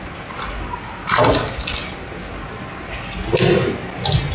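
A few isolated computer keyboard and mouse clicks, two of them louder than the rest, against a quiet room.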